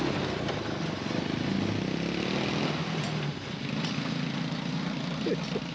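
Massimo mini Jeep's small gasoline engine running as the vehicle drives off, the engine sound loudest at first and fading as it pulls away.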